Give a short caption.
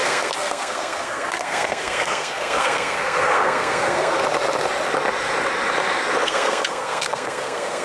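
Skateboard wheels rolling on concrete, a continuous rough rumble, with sharp clacks of the board hitting the ground several times.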